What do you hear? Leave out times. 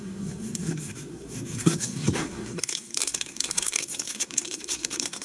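A serrated knife sawing through a crusty loaf of bread on a plastic cutting board.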